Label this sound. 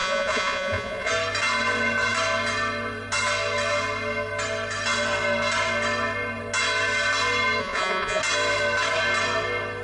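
church bell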